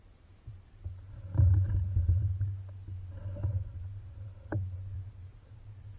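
Low rumble with a few sharp knocks, the sound of the camera being handled and shifted.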